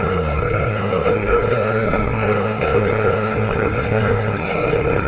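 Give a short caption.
Radio-controlled boat's motor running steadily under throttle.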